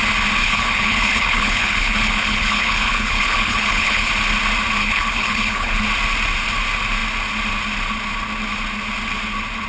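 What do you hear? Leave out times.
A BMW Z4 Coupé cruising at steady speed: wind rushing over an outside-mounted camera, with road noise and a constant engine drone underneath.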